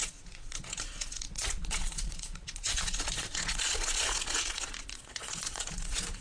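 Foil wrapper of a Panini Revolution basketball card pack being torn open and crinkled by hand: an irregular run of crackling with a sharp snap about three seconds in.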